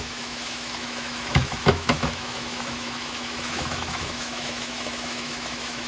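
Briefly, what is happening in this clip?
Chicken pieces, potatoes and carrots sizzling in a wok.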